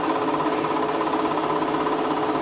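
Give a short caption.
8mm cine projector running: a steady, fast mechanical clatter from the film-advance mechanism and motor.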